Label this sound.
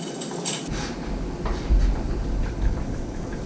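frying pan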